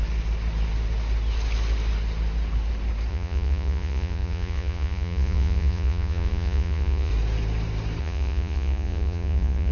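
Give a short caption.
Deep steady drone from a large container ship's machinery passing close by. Several humming tones swell and fade over a heavy wind rumble on the microphone.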